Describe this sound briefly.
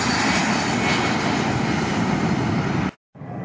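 Airbus A320-family airliner's jet engines at takeoff thrust: a steady roar under a high whine that slowly falls in pitch.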